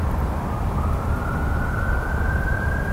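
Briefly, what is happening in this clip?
Emergency-vehicle siren wailing, its pitch slowly rising and falling in long sweeps, over a steady low rumble.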